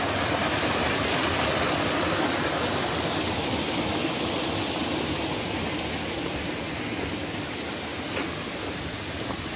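Steady rushing of a waterfall and its rocky mountain stream, water cascading over boulders.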